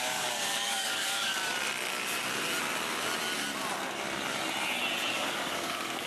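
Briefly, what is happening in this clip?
A pack of small two-stroke moped engines revving together at a mass race start. Many whines rise and fall over one another.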